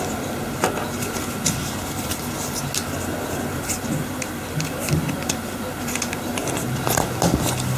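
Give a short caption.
LEGO Technic plastic parts being handled and clicked together: scattered sharp clicks as pins and an axle are pushed into a liftarm.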